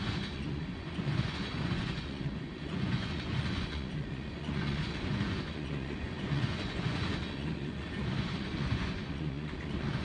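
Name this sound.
freight train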